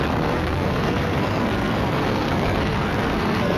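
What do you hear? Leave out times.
Electric motor and propeller of an EasyGlider radio-control motor glider running steadily under power, heard from an onboard camera together with loud wind rush over the microphone.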